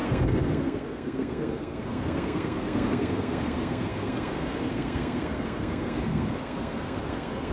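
Heavy rain falling steadily in a thunderstorm, with a low rumble of thunder about half a second in that fades over the next second or two.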